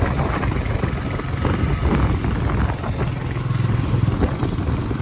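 Royal Enfield Himalayan motorcycle's single-cylinder engine running on the road, with wind rushing over the microphone.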